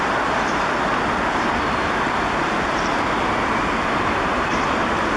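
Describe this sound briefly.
Boeing 787 jet airliner on final approach with its landing gear down: a steady rushing jet-engine noise, with no clear rise in loudness.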